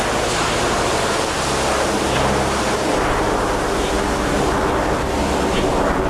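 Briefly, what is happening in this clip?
Steady rushing noise of wind buffeting the microphone, with a few brief small thumps.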